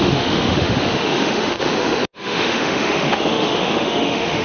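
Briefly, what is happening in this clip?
Steady rushing noise of wind buffeting the microphone and canal water flowing past concrete.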